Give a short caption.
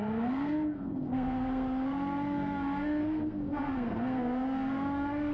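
Nissan 350Z's V6 engine heard from inside the cabin, held at high revs with its pitch swinging up and down as the car is drifted.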